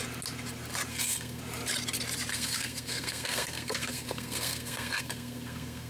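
Cardstock being folded and handled: scattered light scrapes, rustles and ticks as the box's walls are bent into shape and pressed onto taped side tabs. The sounds thin out near the end.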